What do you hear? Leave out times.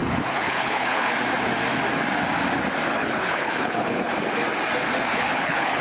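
Heavy diesel earthmoving machinery running loudly and continuously, chiefly a Shantui crawler bulldozer working close by, its deep engine note shifting several times.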